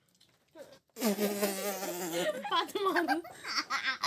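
A young girl's loud, drawn-out laughter. It starts about a second in after a brief pause, holds one long note, then wavers and breaks up.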